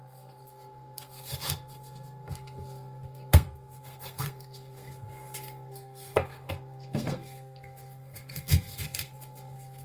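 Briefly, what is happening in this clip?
Large kitchen knife cutting up a whole raw chicken: the blade saws through skin and joints and knocks irregularly on a plastic cutting board, a few strokes much louder than the rest. A steady low hum runs underneath.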